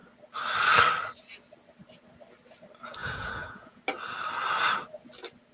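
A person breathing out softly into a microphone three times, with quiet in between.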